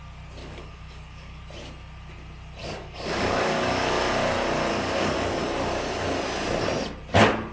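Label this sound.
chicken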